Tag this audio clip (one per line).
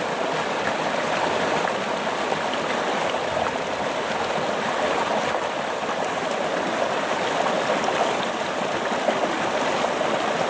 Pools
Waterfall